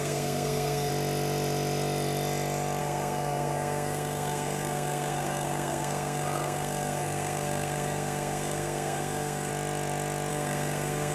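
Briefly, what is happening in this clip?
Small brush cutter engine running steadily.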